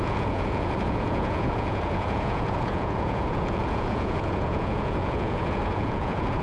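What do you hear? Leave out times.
Steady vehicle noise, as heard while travelling along a road: an unbroken engine and road rumble, heaviest in the low end, with no pauses or sudden events.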